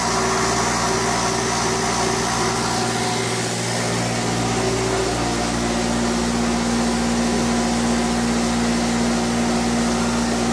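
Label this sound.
air compressor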